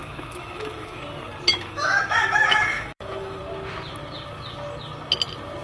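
A rooster crows once, about one and a half seconds in, for about a second. A few light clicks of raw cashew nuts being picked over on a wooden chopping board.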